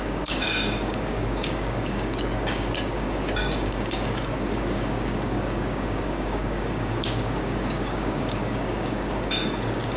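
Eating fried chicken by hand: scattered crisp crunches, tearing and chewing mouth sounds over a steady background hiss, with one sharp click about half a second in.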